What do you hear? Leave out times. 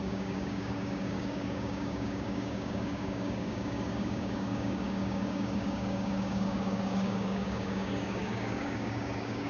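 Steady electrical hum with a rushing fan-like noise from the powered control cabinet of a Biglia B 750 CNC lathe, its transformer and drives energised.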